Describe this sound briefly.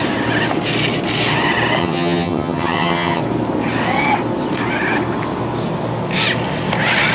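Remote-control toy car's small electric motor whirring in many short throttle bursts, its pitch rising and falling, with its attached paintbrushes scraping over canvas.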